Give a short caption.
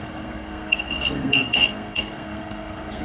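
A metal spoon clinking against a ceramic plate while scooping up rice.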